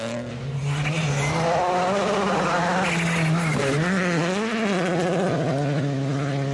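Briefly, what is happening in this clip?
Turbocharged rally cars, a Škoda Fabia RS Rally2 and a Peugeot 208 Rally4, flat out one after another on a gravel stage, their engines climbing and dropping in pitch through gear changes and lifts, with tyres scrabbling on the loose surface.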